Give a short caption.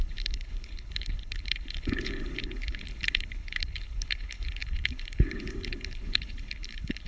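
Underwater reef sound heard through a camera housing: a dense, steady crackle typical of snapping shrimp over a low rumble.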